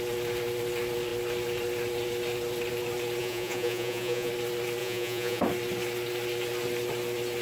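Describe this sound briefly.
Chicken frying in a pan: a steady sizzle with faint scattered crackles over a steady hum.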